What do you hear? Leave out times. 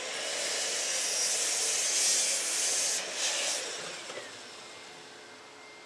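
Bosch mitre saw starting up with a rising motor whine.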